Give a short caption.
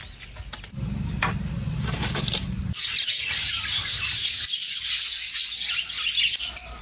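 Caged lovebirds and budgerigars chirping.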